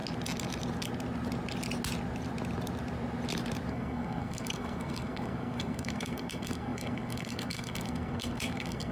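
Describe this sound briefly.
Parts of a Transformers G1 Hot Rod toy clicking, snapping and rubbing as it is handled and transformed: irregular sharp clicks with a few louder snaps, over a faint steady low hum.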